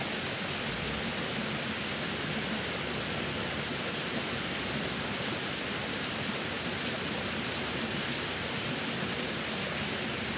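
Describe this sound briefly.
Small waterfall splashing down a rock face: a steady, even rush of falling water.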